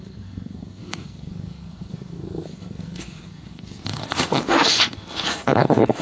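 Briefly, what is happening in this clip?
A ginger domestic cat purring steadily, close to the microphone.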